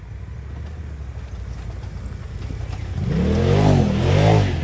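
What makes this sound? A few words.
UTV engine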